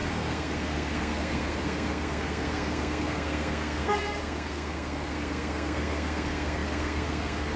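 A large diesel coach's engine idling steadily, with a noisy hiss of rain around it. About three and a half seconds in, a horn gives a single short beep.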